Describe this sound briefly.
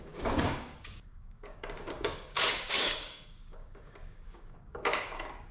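Cordless drill-driver backing out a seat screw in short runs, with knocks and clatter from the tool being handled.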